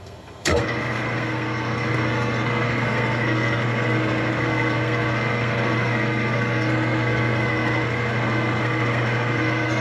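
Metal lathe switched on about half a second in: a brief surge, then the motor and drive run at steady speed with a constant hum and whine as the chuck spins.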